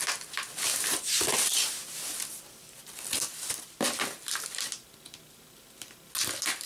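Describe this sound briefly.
Packing tape being ripped off a cardboard shipping box in irregular long tearing pulls, with cardboard flaps scraping and crumpled newspaper packing rustling between them.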